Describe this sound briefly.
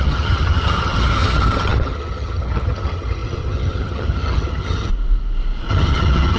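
Wind buffeting the microphone over the rush of breaking whitewater and paddle strokes splashing, as a stand-up paddleboard is paddled out through the surf.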